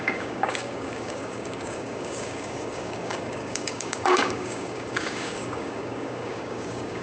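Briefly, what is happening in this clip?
Torque wrench on the inner CV joint bolts at the transmission flange, giving sharp metallic clicks as each bolt reaches the set torque of 29 foot-pounds.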